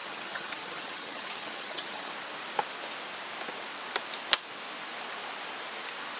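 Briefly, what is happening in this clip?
Steady rushing of a mountain stream.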